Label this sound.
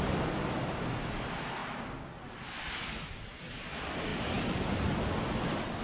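sea waves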